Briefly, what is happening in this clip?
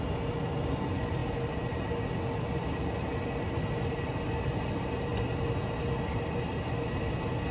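ATR 72-500 turboprop running on the ground, heard from the cockpit as a steady whine over a noisy drone.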